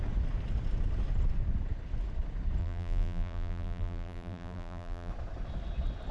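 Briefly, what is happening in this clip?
Vehicles driving along a rough dirt road.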